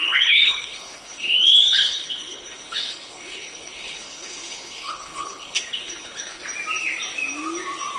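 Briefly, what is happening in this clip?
Birds chirping.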